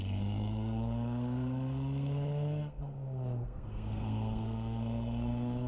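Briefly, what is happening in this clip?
MK6 Golf GTI's turbocharged 2.0-litre four-cylinder, breathing through an APR turboback exhaust with a catless downpipe, accelerating hard through the gears. The engine note climbs steadily and falls sharply at each upshift.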